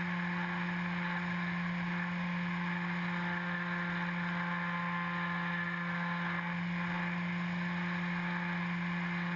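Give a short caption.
Remote control airplane's motor and propeller droning at a steady pitch, heard close up from the camera mounted on the plane.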